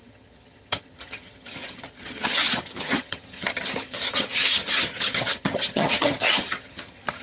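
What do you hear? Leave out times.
Irregular scratching and rustling with scattered small clicks, in clusters, as kittens move about and play.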